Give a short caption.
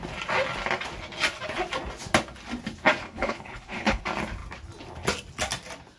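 A latex balloon being stretched and worked over the plastic mouth of a balloon-stuffing machine.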